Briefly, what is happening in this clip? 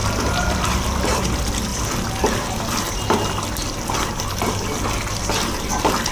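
Thick curry gravy simmering in a pan, bubbling with scattered small pops, while a wooden spatula stirs through it.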